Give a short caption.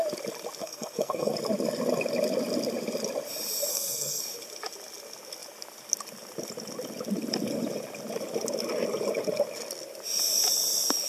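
Scuba regulator breathing heard underwater.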